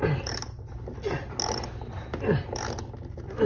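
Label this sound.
ratchet wrench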